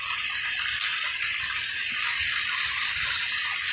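Cubed turnip sizzling steadily in hot oil in a skillet, with one light tick about a second in.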